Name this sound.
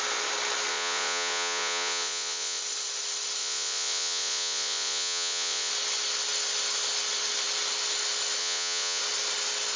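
belt grinder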